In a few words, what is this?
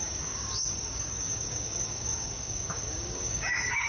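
rooster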